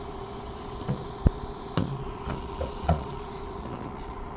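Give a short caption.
A steady hum with about half a dozen sharp, irregular taps and knocks of a power tool and its bit against the van's sheet-metal tailgate.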